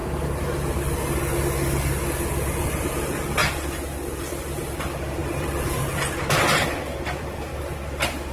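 Wheeled excavator's diesel engine running steadily at low revs, with a few sharp knocks over it, the loudest about two-thirds of the way through.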